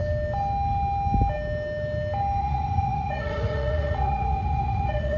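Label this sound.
train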